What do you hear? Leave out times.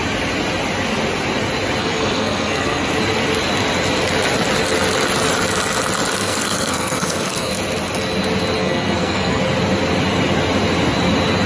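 Bread crumb production line machinery running: steady mechanical noise with a low hum, from the twin-screw extruder, conveyors and crumb-handling machines working together.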